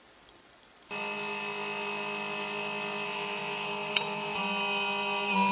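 Mini excavator running with a steady whine, coming in abruptly about a second in after a brief knock; its tone shifts twice in the last two seconds as the machine works.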